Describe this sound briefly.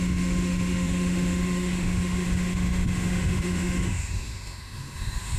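Pen-style rotary tattoo machine with a cartridge needle running with a steady hum while lining a drawing on practice skin.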